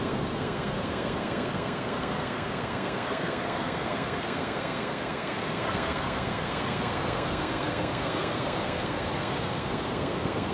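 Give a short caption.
Ocean surf breaking and washing up over a flat sandy beach: a steady rushing that swells and eases slowly as the waves come in.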